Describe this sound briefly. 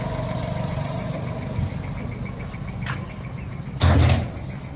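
A vehicle engine idling with a steady low rumble.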